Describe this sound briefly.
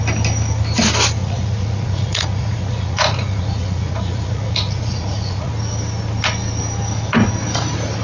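Scattered clicks and knocks from a CRT television's circuit boards and connectors being handled and fitted back together on a wooden bench, over a steady low hum.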